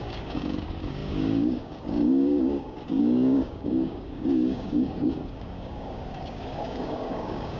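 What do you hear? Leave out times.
Beta RR 300 two-stroke enduro motorcycle engine, heard from on board, revving up and dropping back again and again as the bike is ridden hard along a dirt track.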